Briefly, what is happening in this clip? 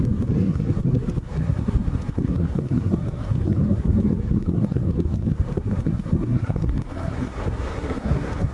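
Wind buffeting the camera microphone on a moving motorcycle, with the Bajaj Platino 100's small single-cylinder four-stroke engine running steadily underneath as it rolls downhill.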